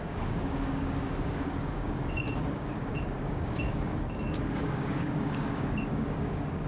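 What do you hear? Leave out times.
Volvo B8R city bus's rear-mounted six-cylinder diesel engine running as the bus drives, heard inside the passenger cabin with steady road noise.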